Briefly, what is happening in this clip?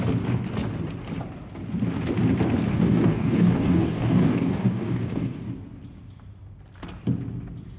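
Many hollow plastic ball-pit balls clattering and rustling against each other as children move and dig through them.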